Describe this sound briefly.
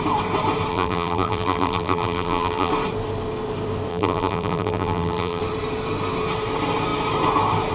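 Valtra N91 tractor's diesel engine running steadily under load while pulling a Kverneland plough, heard from inside the cab, with a steady tone over the engine hum.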